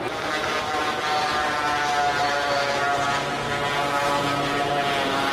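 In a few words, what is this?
cordless drill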